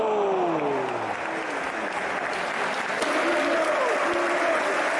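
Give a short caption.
Football stadium crowd applauding and chanting, a loud, dense mass of clapping and voices.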